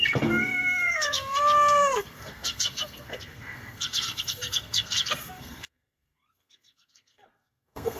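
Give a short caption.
Domestic cat meowing.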